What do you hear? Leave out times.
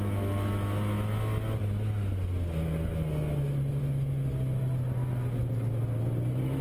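Euro Rod racing car's engine heard from inside the car at racing speed. The revs hold, drop and climb again several times as the driver lifts and reapplies throttle around the oval.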